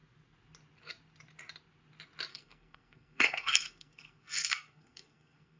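Large, stiff holographic square flakes are tipped out of a small clear plastic cup and clatter into a glass baking dish, with light clicks of the cup being handled before. The two loudest rattles come about three and a half and four and a half seconds in.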